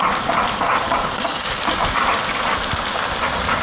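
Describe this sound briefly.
Chopped onions frying in butter in a large pot: a steady sizzle full of scattered crackles.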